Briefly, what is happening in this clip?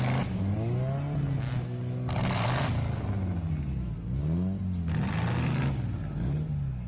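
Off-road buggy's engine revving hard again and again.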